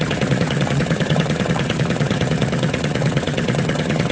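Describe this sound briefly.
Model flame eater (vacuum) engine built as a Lanz Bulldog running steadily with a fast, even clatter, belt-driving a model Stuart oil field pump and a small generator.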